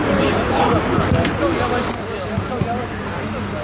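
Players' voices calling across an outdoor football pitch, with a few sharp thuds about a second in, typical of a football being kicked.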